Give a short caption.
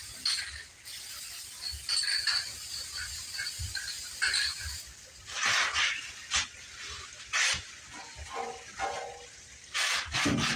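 Intermittent clinks, knocks and rattles of metal parts being handled inside a metal box.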